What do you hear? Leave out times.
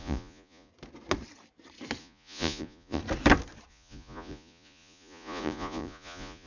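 Unpacking a boxed figure.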